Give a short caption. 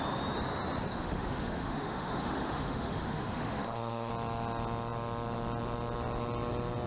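Onboard audio of an electric RC plane in flight.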